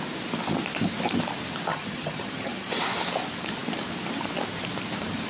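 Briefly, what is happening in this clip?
French bulldog licking and chewing at its own paw: faint wet licks and small mouth clicks.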